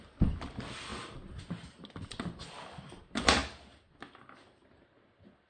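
Whirlpool dishwasher door unlatched with a click and pulled down open after the wash cycle has ended: a loud knock about half a second in, rustling and rattling for a couple of seconds, then a second loud knock about three and a half seconds in, followed by a few lighter knocks.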